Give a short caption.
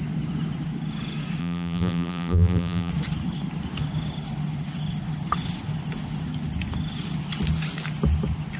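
Insects chirping steadily: a continuous high trill with an evenly pulsing chirp.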